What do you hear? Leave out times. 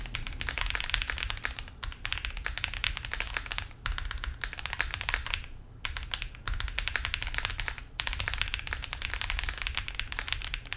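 Typing on a CIDOO V65 65% aluminium mechanical keyboard with factory-lubed linear switches (nylon housings, POM stems) on a polycarbonate plate with Poron foam dampening.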